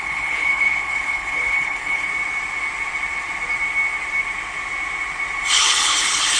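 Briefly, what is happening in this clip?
A machine running with a steady high whine.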